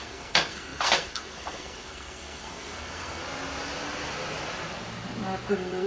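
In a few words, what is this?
painting tools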